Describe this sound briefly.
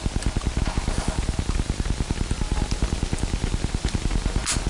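A few sharp plastic clicks as a cover is handled and pressed onto an alternator's overrunning pulley.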